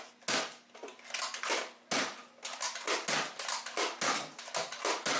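Nerf Elite Disruptor blaster being primed and fired again and again: a rapid series of sharp plastic clacks and pops from the spring-plunger priming slide and trigger as its six-dart cylinder is emptied.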